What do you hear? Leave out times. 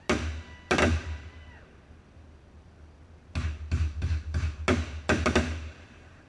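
Fireworks going off in two rapid volleys of bangs and thumps.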